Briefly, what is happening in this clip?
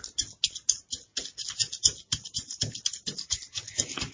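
The back end of a wooden rolling pin pounding warm sesame-and-jaggery mixture down into a small steel bowl to shape tilkut.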